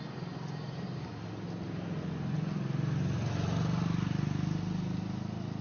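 A motor vehicle's engine running close by with a low, pulsing hum. It grows louder to a peak about four seconds in, then eases off.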